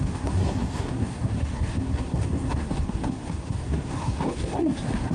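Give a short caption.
Snow crunching irregularly under footsteps and hands as people walk about in deep snow and pack it, with faint voices now and then.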